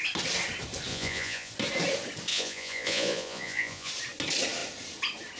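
Plastic scoop stirring and scraping dry compound feed in a metal tub, with a few sharp knocks of the scoop against the tub, as two feeds are mixed together.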